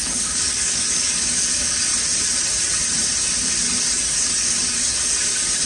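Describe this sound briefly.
Water running steadily from a gooseneck faucet in a thin stream, splashing into a stainless steel sink by the drain: an even, unbroken hiss.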